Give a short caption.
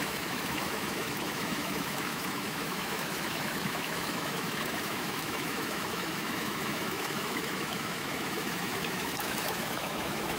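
Running water: a steady, even rush that holds unchanged throughout.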